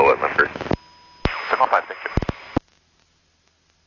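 Air traffic control radio transmission on the aircraft's intercom: a voice over the radio broken by squelch clicks, with a brief steady tone about a second in. It cuts off abruptly near the end to near silence.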